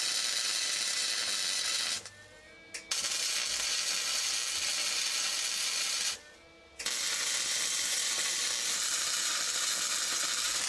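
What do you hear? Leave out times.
Wire-feed welder arc crackling steadily as it lays tack welds on a 1/8-inch steel seat support. It comes in three runs.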